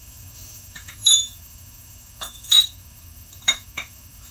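Sharp metal-on-metal clinks from an engine piston, wrist pin and connecting rod being fitted together by hand: four in all, the two loudest about a second and a quarter and about two and three-quarter seconds in, then two lighter ones close together near the end.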